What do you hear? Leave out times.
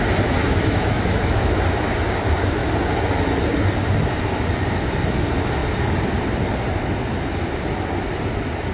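Boeing 747-400's four jet engines spooling up for takeoff.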